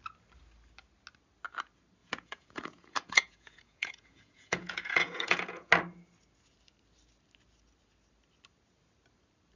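Light clicks and taps of small hard plastic pieces being handled, then a dense clattering rattle lasting about a second and a half, as a small bottle with a crown-shaped plastic cap is handled close up.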